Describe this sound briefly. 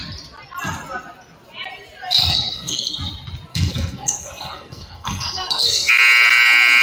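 Basketball dribbled on a hardwood gym floor, with short high sneaker squeaks.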